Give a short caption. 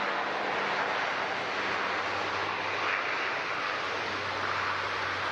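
Airliner engine noise at an airport.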